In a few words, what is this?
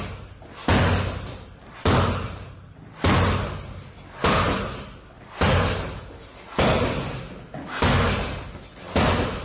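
kick bag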